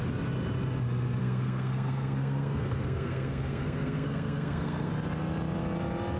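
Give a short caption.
Motorcycle engine running under way, with wind rushing past. The engine note holds fairly steady.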